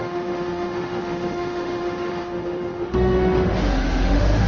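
Boom lift engine and hydraulic pump running steadily with a held whine. A little over two and a half seconds in, the sound jumps louder and deeper and the whine dips in pitch and recovers: the engine is loading up as the hydraulic pressure peaks.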